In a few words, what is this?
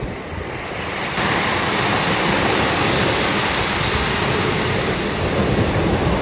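ocean waves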